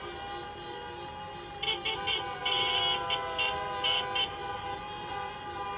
Place Poelaert, Bruxelles, Belgique - Taxis demonstration
Taxis protesting against Uber service.
Multiple taxi cars on the place, horns, klaxons. Voice in the megaphone and interviwe of a driver.
Manifestation de taxis contre la plateforme Uber.
Région de Bruxelles-Capitale - Brussels Hoofdstedelijk Gewest, België / Belgique / Belgien